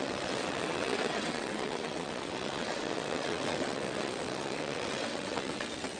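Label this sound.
freight train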